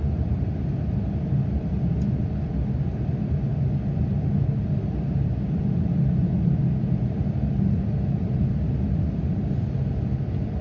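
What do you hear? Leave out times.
An Akita Shinkansen Komachi E6-series train running at speed, heard from inside the passenger cabin: a steady low rumble of wheels on rails and running gear.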